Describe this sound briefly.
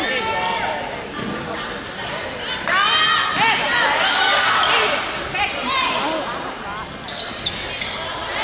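Basketball game sound on a hardwood court: sneakers squeaking in short, rapid chirps, a basketball bouncing, and shouting voices of players and spectators echoing in the gym.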